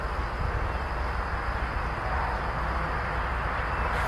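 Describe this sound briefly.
Steady outdoor background hiss with a low rumble beneath, and a few faint short bird chirps now and then.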